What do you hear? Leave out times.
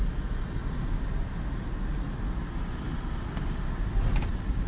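Steady low road and engine rumble of a car moving at speed, heard from inside the cabin.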